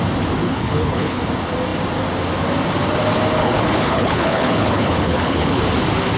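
Steady background hiss and rumble, with a faint tone that slowly rises and then falls in the middle.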